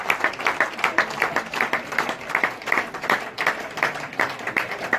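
Spectators applauding: a scattered round of hand claps, several a second, with single claps standing out.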